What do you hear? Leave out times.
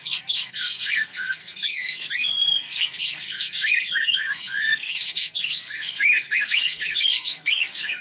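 Cockatiels chirping in a steady stream of short, high calls.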